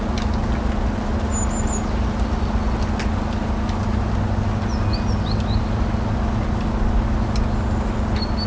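Steady rain hiss with a few sharp drip ticks, while small birds give short high chirps several times: a quick run near the start, higher notes about one and a half seconds in, a few falling notes around the middle and a brief pair near the end.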